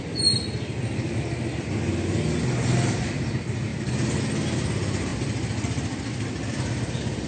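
Low rumble of a passing motor vehicle, loudest about two and a half seconds in and fading near the end.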